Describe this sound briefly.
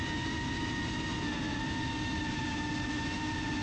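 GEPRC CineLog35 cinewhoop FPV drone's motors and propellers whining steadily in flight over a rushing of air.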